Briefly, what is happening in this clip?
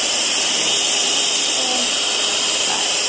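Stand mixer motor running steadily on low speed, its wire whisk beating cream and cream-cheese icing in a steel bowl.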